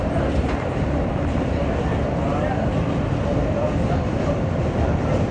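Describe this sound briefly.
New York City subway train heard from inside the car as it pulls out of an elevated station.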